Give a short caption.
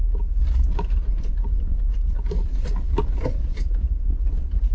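Inside a 4x4 vehicle crawling over rough, rocky track: a steady low engine and road rumble, with frequent knocks and rattles as the vehicle jolts over the bumps.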